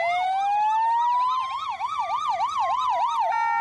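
Two ambulance sirens sounding together. One is a slow wail rising and falling; the other is a fast warble sweeping about three times a second. Near the end the warble gives way to a steady tone.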